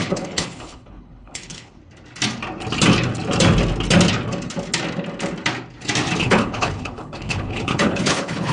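Coins clinking and clattering in a coin pusher arcade machine: a run of light metallic clinks, with a short lull between about a half and two and a half seconds in.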